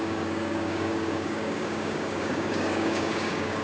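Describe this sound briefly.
Hitachi 470 tracked excavator's diesel engine running steadily under load.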